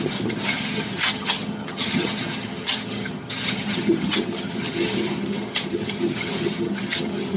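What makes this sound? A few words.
hair combing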